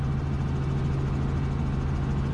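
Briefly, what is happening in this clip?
Small helicopter's engine and rotor running with a steady, unchanging low hum, heard from inside the cabin, as it lifts off and climbs out.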